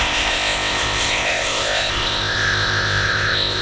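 Andis five-speed electric dog clipper with a #40 blade running at a steady buzz while it trims the hair inside a dog's ear flap.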